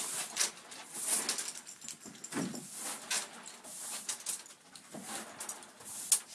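Several dogs playing in snow: a couple of short, low vocal noises from the dogs, about a third of the way in and again past the middle, among scattered rustling and clicking sounds.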